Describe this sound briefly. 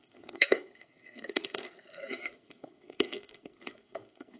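Close-miked chewing and crunching of a thick cream mixed with crushed nut crumbs, in irregular bursts, with a metal spoon now and then clinking on a glass bowl.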